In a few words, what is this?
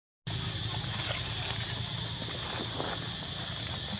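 insects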